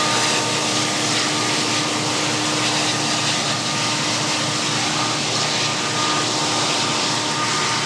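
Conrail diesel-electric locomotives hauling a coal train past, a steady engine drone mixed with the rolling noise of the train.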